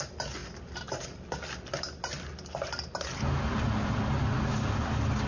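Irregular clicks and knocks of red crab pieces against a stainless steel bowl as they are tossed by hand. About three seconds in, this changes to a steady rushing and bubbling from a pot of crab and ramen boiling hard on a gas burner while it is stirred.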